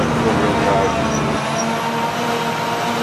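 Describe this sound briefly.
Large diesel farm machines running steadily in the field, a tractor and a Claas Jaguar self-propelled forage harvester, with a held engine hum.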